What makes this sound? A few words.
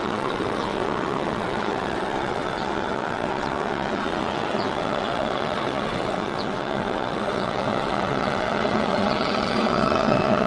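ship engine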